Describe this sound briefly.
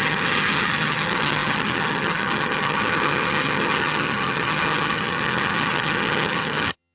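Handheld power grinder or sander running continuously, a loud steady hiss with a high motor whine.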